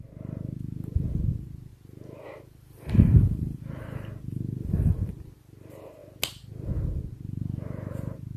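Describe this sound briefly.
A seal-point cat purring right against the microphone, a steady low rumble that swells and fades with each breath.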